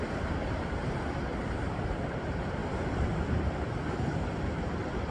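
Ocean surf washing over shoreline rocks as a steady rushing, with a low rumble of wind on the microphone beneath it.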